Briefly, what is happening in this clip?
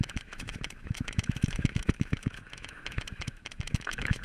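Fat bike riding fast down a rough, stony trail: continuous rattling and clattering from the bike, tyres crunching over loose gravel, and heavy thumps as the wheels hit rocks and bumps, with two rougher spells of hard jolts.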